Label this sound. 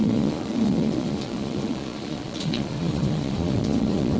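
thunder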